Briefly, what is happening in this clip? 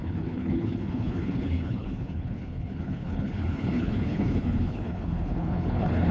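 Double-deck regional train departing past the platform, pushed by a DB class 245 diesel locomotive: the rolling noise of the coaches grows steadily.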